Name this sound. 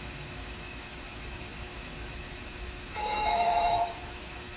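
telephone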